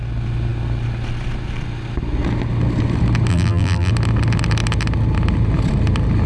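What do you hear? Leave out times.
Motorcycle-and-sidecar rig under way, heard from inside the enclosed sidecar: a steady low engine drone with road and wind noise and frequent small clicks and rattles.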